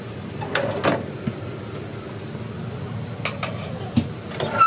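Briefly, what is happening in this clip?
A few knocks and clatters.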